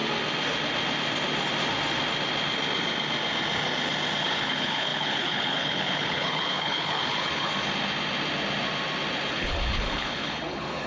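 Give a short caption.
ScaleART radio-controlled MAN 8x8 hook-lift truck running, with a steady truck-engine hum and hiss. A high whine swells and fades as the hook-lift arm raises.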